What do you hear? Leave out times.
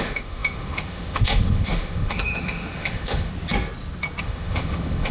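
Irregular sharp metal clicks and taps from tools working a screw extractor in a snapped cylinder head bolt on a Renault F4R engine. The bolt rocks side to side but will not turn.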